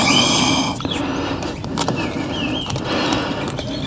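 Air hissing out of a 4WD tyre's open valve stem through a manual ARB tyre deflator, strongest for about the first second and then weaker and steady. A bird calls with short warbling whistles in the background.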